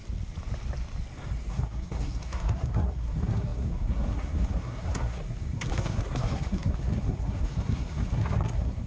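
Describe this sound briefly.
Wind buffeting the microphone of a camera mounted on a mountain bike descending a dirt trail, over the steady rumble of the tyres and scattered rattles of the bike.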